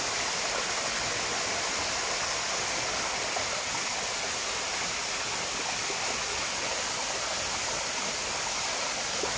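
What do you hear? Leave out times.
Small waterfall spilling over rocks into a shallow pool, a steady rush of falling water.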